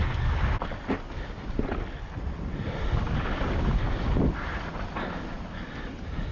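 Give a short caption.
Wind buffeting the microphone of a mountain bike's action camera on a fast singletrack descent, over the tyres rolling on dirt. Frequent short knocks and rattles come from the bike over bumps and roots.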